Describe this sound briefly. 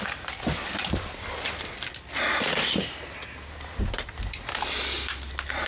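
Thin plastic water bottle crinkling and crackling as it is handled in gloved hands, in irregular clusters of sharp crackles.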